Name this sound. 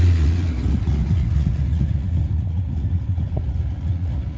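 vehicle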